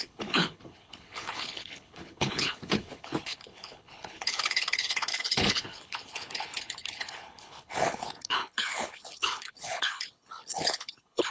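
Spoon clinking and scraping in glass mugs as powdered drink mix is spooned in, then water poured from a kettle into a glass about four seconds in, and slurping sips from spoons near the end.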